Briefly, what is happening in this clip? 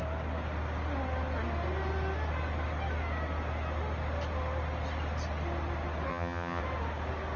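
Steady low hum of a parked airliner's cabin.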